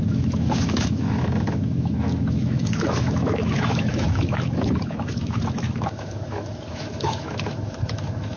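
Gill net being hauled by hand over the side of a small boat: wet mesh dragging over the gunwale, water splashing and dripping, and a few sharp knocks against the hull, the loudest about four and a half seconds in. Under it runs a steady low engine hum that fades about two-thirds of the way through.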